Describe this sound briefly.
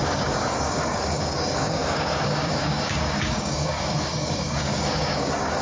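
Handheld butane torch hissing steadily as it is swept over wet epoxy resin.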